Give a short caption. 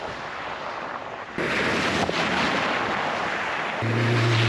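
An off-road 4x4 driving hard through mud: its engine runs under a loud rush of tyre, spray and wind noise.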